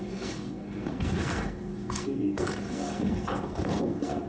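Scattered light knocks, clicks and rustles of things being handled on a tabletop, the sharpest knock about two and a half seconds in.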